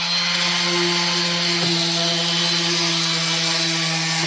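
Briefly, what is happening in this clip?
Makita random orbital sander running steadily against teak trim, a constant motor hum with an even pitch.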